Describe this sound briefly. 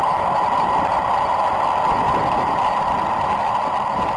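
Steady rushing wind noise on a road bike's handlebar camera during a fast descent, with tyre roar on the tarmac.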